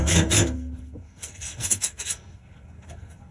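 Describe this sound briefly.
Hand work scraping and rasping in four short bursts of quick rubbing strokes, separated by pauses.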